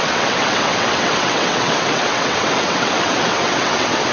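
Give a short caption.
Rain-swollen mountain stream rushing over boulders in white-water cascades, a steady, continuous rush after a night of rain.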